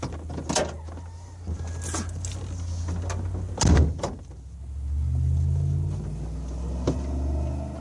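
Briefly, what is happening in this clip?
Pickup truck's fuel-injected 3.0 V6 engine running, heard from inside the cab.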